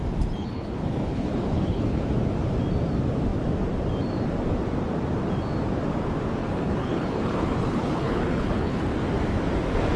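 Wind buffeting the phone's microphone over the steady wash of ocean surf breaking on a beach.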